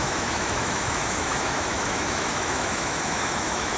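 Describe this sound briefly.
Steady rushing of water flowing in a shallow stream.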